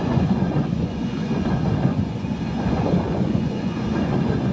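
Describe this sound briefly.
Container flat wagons of an intermodal freight train rolling past at close range: a steady rumble of wheels on rails with a faint high wheel squeal. The sound is loudest shortly before the last wagon passes.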